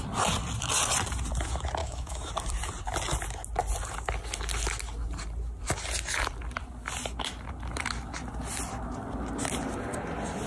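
Close handling sounds: irregular crinkling, rustling and sharp clicks as a paper coupon, wallet and bag are handled close to the phone's microphone, loudest about half a second and a second in.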